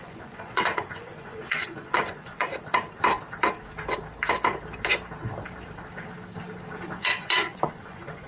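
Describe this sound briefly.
A spoon clinking and scraping against a bowl as pounded garlic is added and stirred into yogurt. The clinks come irregularly.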